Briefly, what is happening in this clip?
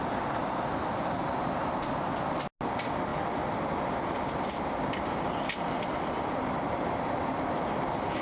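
Steady rushing cabin noise of a jet airliner in flight, a loud even roar of engines and airflow.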